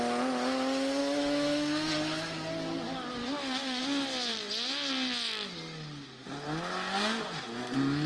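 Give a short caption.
Rally car engines at full throttle. First a BMW Z3 coupé rally car's engine pulls with a steadily rising note.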